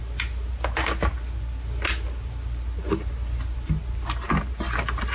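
Scattered light clicks and taps as cables and a plastic power adapter are handled and set down in a cardboard box, over a faint low hum.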